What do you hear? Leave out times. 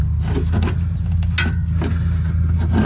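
Scattered light metallic clicks and taps as a Ford F-150's transmission dipstick tube is worked by hand into place past the exhaust and heat shield.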